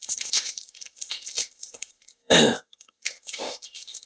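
Scattered small clicks and crinkles of hands handling things, with one short, loud cough-like burst about two and a half seconds in.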